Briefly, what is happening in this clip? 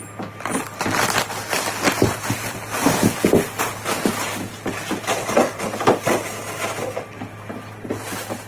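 Groceries being put away in a refrigerator: clear plastic bins and packaged items knocking and clattering against the shelves, with plastic packaging rustling, in irregular handling sounds.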